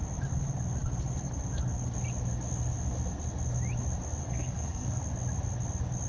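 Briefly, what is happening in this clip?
A steady high-pitched insect trill.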